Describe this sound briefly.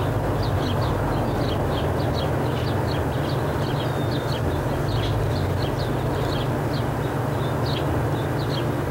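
Small birds chirping in the background, many short high chirps throughout, over a steady low hum.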